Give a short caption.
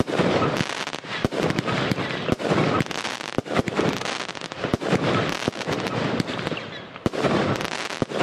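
Rubro 'Steel Rain' consumer firework going off.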